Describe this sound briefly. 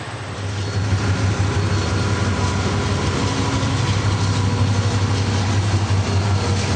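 Norfolk Southern diesel locomotives passing close by, their engines giving a steady low drone.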